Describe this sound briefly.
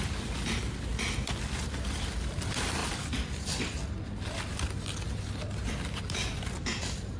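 Irregular sharp clicks and light knocks, about a dozen, over a low steady hum.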